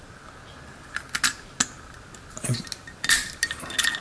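Key being worked into a five-pin pin-tumbler lock cylinder and turned: a few sharp metallic clicks a second or so in, a dull knock, then a quicker run of clicks near the end as the key turns the plug.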